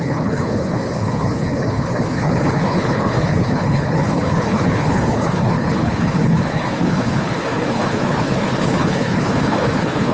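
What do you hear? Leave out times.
Heavy storm surf breaking against rocks, a steady low rushing noise, with wind blowing across the microphone.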